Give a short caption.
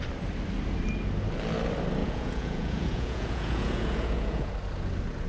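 Road traffic passing close by on wet asphalt: a steady rumble of engines and tyre noise.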